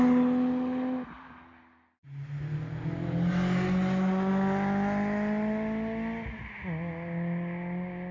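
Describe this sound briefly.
Car engines fitted with equal-length exhaust headers, accelerating hard through the gears. The note climbs, falls at an upshift.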